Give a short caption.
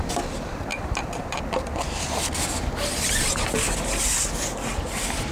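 Scattered small clicks and taps of fishing tackle and pole sections being handled.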